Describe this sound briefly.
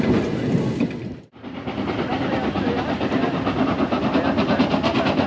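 Narrow-gauge freight train running, its wheels and wagons clattering steadily over the rails.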